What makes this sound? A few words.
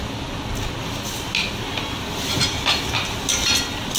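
spoon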